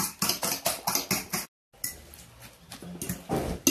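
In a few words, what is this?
fork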